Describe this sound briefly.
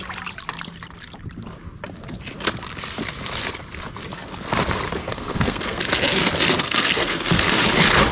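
Water splashing and sloshing at the side of a kayak as a fish is held in the sea, with irregular knocks and rustling from handling the fish and a gear bag on board.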